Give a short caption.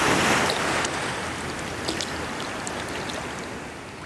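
Ocean surf: waves breaking and washing over rocks with a fizzing rush of foam.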